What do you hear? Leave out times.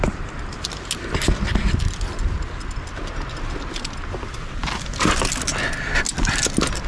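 Metal climbing hardware clinking and knocking, with scattered scrapes, as a climber handles gear on rock. The clinks come a few at a time.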